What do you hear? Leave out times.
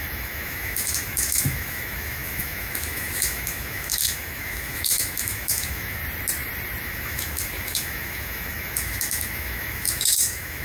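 Steel saw chain being handled and fitted onto a chainsaw guide bar: irregular light metallic clinks and rattles of the chain links, a few louder clacks among them.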